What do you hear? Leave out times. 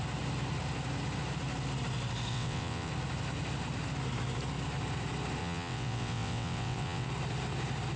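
Heavy diesel engine idling steadily with an even low hum that holds unchanged throughout.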